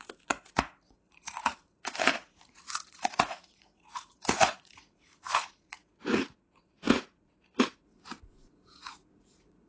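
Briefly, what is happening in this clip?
Close-miked crunching and chewing of freeze-dried candy.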